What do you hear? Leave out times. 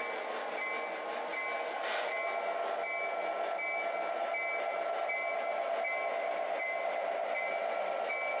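Model diesel switcher locomotive's sound system: a short horn blast.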